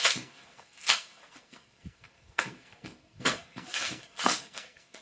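Fibrous husk of a green coconut being torn away by hand: several short rasping rips with pauses between them, the first strip of husk, which is hard to pull off.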